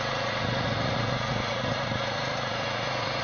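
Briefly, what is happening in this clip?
Pasquali XB40 two-wheel tractor's petrol engine running steadily under load as it drives a rotary plough through the soil.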